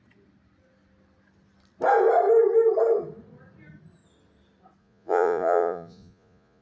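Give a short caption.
Dog barking in a shelter kennel.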